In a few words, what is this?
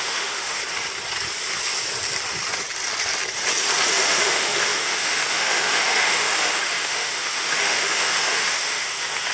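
skis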